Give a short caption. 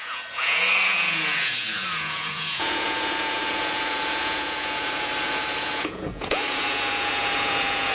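Handheld rotary grinder cutting auxiliary exhaust ports through the Nikasil-coated bore of a two-stroke Simson cylinder.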